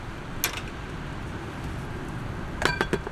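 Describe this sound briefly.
Dry rice poured from a plastic bag into an aluminium mestin mess tin with a rattling hiss.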